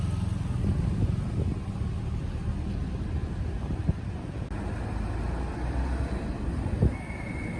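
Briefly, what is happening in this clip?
Diesel tractor engines running as a convoy of tractors drives past.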